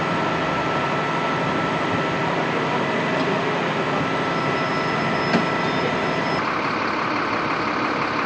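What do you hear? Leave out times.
Fire engine's engine running steadily at idle: a low, even hum. It comes in several short takes joined by abrupt cuts that change its loudness and pitch.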